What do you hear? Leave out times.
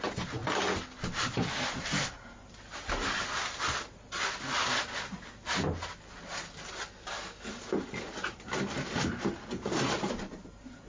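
A large board and a veneered model glider wing panel being handled and shifted on a wooden workbench.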